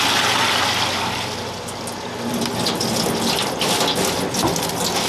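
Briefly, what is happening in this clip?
Kitchen food prep.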